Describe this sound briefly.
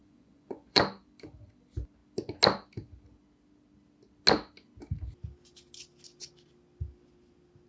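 Spot welder firing through its hand-held electrode pen to weld nickel strip onto 18650 lithium-ion cell terminals.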